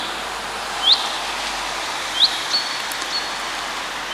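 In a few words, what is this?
footsteps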